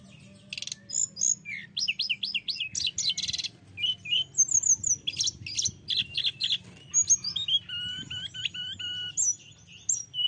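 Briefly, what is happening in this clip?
Hill blue flycatcher (tledekan gunung) singing in full voice: long runs of rapid, varied high whistles, quick sweeping notes and trills, phrase after phrase with only brief pauses.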